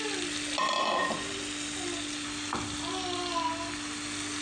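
Marinated chicken pieces sizzling as they fry in hot oil in a pan, with a steady hum underneath. A spoon stirs and clatters against the pan about a second in, and taps it once sharply just before three seconds.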